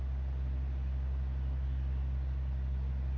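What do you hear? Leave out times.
A steady low hum with a faint hiss above it, unchanging throughout; any pencil scratching is buried under it.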